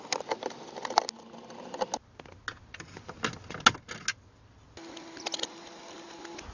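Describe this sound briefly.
Irregular clicks, taps and small rattles of a screwdriver, screws and plastic retainers being worked loose behind a car's glove compartment.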